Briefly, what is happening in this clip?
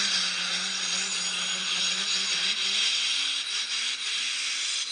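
Small electric motor and gears of a toy monster truck fitted with an electric drive kit, whining as it pulls on a tow chain.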